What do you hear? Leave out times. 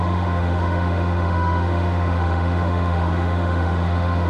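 Oliver 77 tractor's six-cylinder engine running steadily under load, pulling a plow, with a constant low drone and a steady whine above it.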